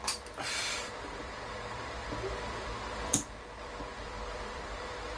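Handheld-probe battery spot welder firing onto nickel strip on a lithium-ion cell: two sharp snaps about three seconds apart over a steady low hum. The power setting was too low for a good weld, by the welder's own account.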